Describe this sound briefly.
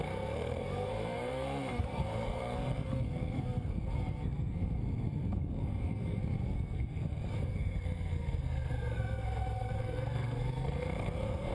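Suzuki SV650's V-twin engine running while the bike is ridden, its pitch sweeping down and back up as the rider eases off and accelerates, over a constant rush of wind and road noise.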